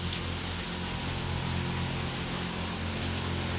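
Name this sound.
lawn mower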